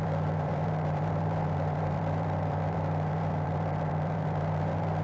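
Flight Design CTSW's Rotax 912 four-cylinder engine and propeller running steadily in flight, a loud, unchanging drone with a deep hum, heard inside the cockpit.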